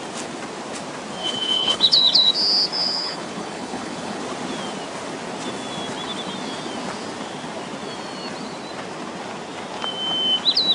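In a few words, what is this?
bird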